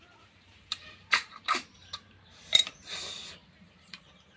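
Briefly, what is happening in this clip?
Close-up eating sounds: irregular wet smacking and sucking at the lips as curried snails are sucked from their shells, with light clicks of shells and fingers against a metal bowl.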